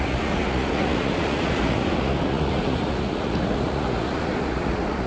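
Ocean surf washing onto a sand beach, a steady rush of waves, with wind rumbling on the microphone.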